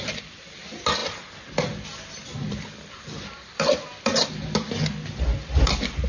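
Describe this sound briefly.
Metal spatula scraping and clanking against a steel wok while stir-frying shredded lotus stems with pork.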